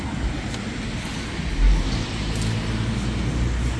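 Street traffic rumble, a steady low drone of road vehicles, swelling briefly about two seconds in.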